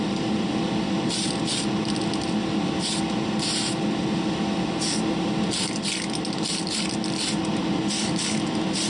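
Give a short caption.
Aerosol can of Tamiya grey surface primer spraying in many short spurts.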